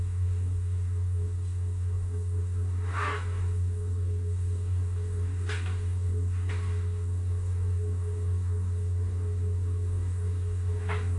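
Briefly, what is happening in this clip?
Steady low electrical hum with a faint higher steady tone above it, and a few faint scattered clicks.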